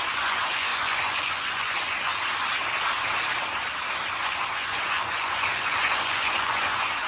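Heavy rain falling steadily: an even hiss with a few faint ticks of drops.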